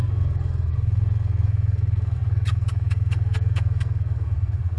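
An engine running steadily with a deep, pulsing drone. About two and a half seconds in comes a quick run of seven or so sharp clicks.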